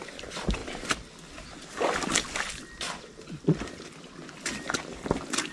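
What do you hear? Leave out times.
Rubber boots squelching and sloshing through thick wet mud.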